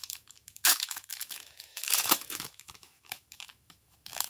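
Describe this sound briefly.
Foil wrapper of a trading-card pack crinkling and tearing as it is pulled open by hand, in several bursts with short pauses.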